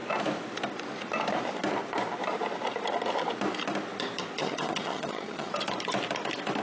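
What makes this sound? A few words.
utensil and bowl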